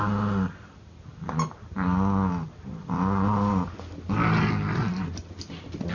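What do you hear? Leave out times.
Small dogs play-growling while tugging a rope toy between them.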